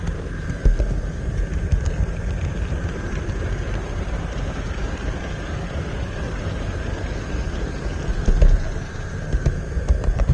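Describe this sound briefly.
HO-scale model train rolling along the track with an on-board camera: a steady low rumble from the wheels on the rails with a faint steady high hum over it. Several sharper knocks and jolts come through at intervals.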